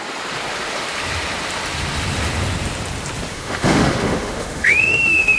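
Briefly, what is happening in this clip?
Thunderstorm soundtrack: a swell of rushing rain-like noise.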